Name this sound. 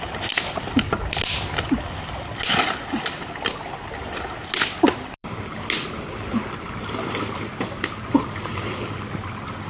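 firewood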